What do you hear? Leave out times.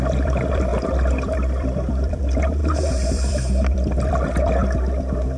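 Underwater recording of a scuba diver breathing through a regulator: a hiss on each inhale comes a handful of times, and the exhaled bubbles make a constant rumbling gurgle.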